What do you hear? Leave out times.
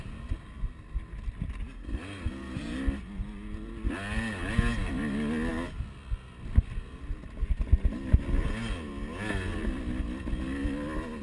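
Yamaha YZ two-stroke dirt bike engine heard from the bike itself, revving up and falling off again and again as it is ridden along a dirt trail.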